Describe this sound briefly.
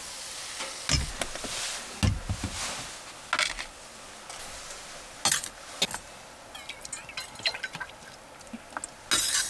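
Tableware handled on a metal tabletop: scattered clinks and knocks as a frying pan, plate and steel cup are set down.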